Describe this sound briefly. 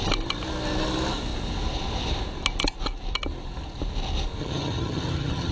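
Yamaha dirt bike engine being ridden hard, revving up and dropping back again and again as the rider accelerates and shifts over the track. Heavy wind rumble on the microphone runs underneath, and there are a few sharp clatters as the bike hits bumps.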